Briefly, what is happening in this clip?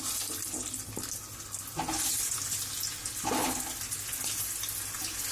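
Whole peeled potatoes dropped one at a time into hot mustard oil in a kadhai, each landing with a sudden splash of sizzling.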